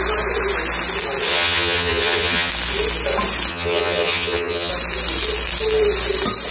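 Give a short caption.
Yakisoba noodles, cabbage and pork sizzling steadily on a flat steel teppan griddle.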